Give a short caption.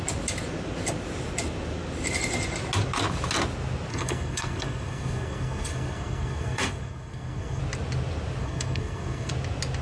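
Scattered light clicks and taps of seat-console buttons being pressed.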